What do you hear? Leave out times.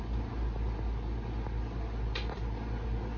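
A steady low rumble.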